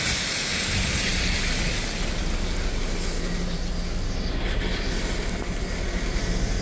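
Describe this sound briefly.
Heavy rain on a city street: a steady hiss of rain and tyres on wet pavement.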